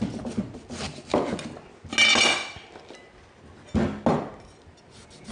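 Chinese cleaver knocking through a fresh pineapple onto a wooden chopping block: a few sharp knocks. The loudest, about two seconds in, has a brief metallic ring from the blade, and two more follow close together near the end.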